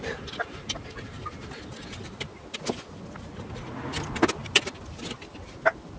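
Metal parts of a Ricoh copier fuser unit clicking and clinking as they are handled and fitted together by hand. There is an uneven scatter of sharp clicks, a few ringing briefly, and the loudest come near the end.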